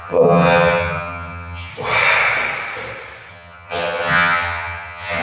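Water splashing and sloshing in a shallow pool as a person moves and rolls in it: four separate swishes that each die away.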